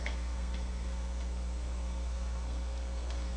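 Steady low electrical mains hum, with a few faint scattered computer-keyboard clicks.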